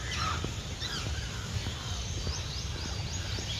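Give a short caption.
Birds calling in a park: crows cawing, with several bursts of rapid high chirping trills from smaller birds, over a steady low rumble.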